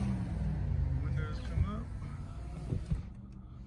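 Low, steady hum of a 2010 Lexus IS250C's 2.5-litre V6 idling, heard inside the closed cabin; it fades after about a second and a half.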